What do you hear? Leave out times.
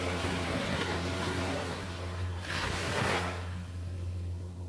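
Surf breaking on a beach.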